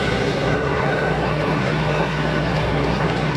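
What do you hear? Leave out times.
Portable gasoline generator running steadily, powering an AC stick welder, with the crackle and hiss of arc welding over the engine.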